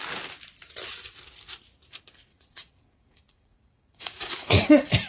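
Thin plastic bead-sachet strips from a diamond painting kit crinkling and rustling as they are handled, with a few small clicks. After a short pause, a brief, louder sound with a falling, voice-like pitch comes near the end.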